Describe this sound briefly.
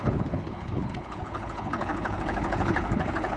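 Small narrow-gauge diesel locomotives running along the track with a steady engine drone.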